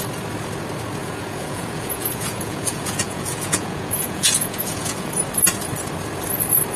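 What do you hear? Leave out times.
Handling noise as a heavy, damp blanket is lifted and spread over a clothes drying rack: scattered light clicks and taps over quiet room tone.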